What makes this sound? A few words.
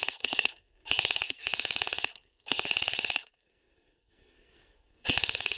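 airsoft gun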